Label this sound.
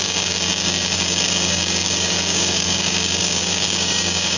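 TIG welder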